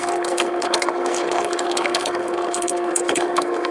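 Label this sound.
bedding handling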